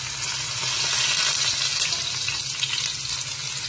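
Chopped garlic sizzling in hot oil with cumin seeds in a nonstick frying pan: a steady soft hiss with scattered small crackles, a little louder between one and two seconds in.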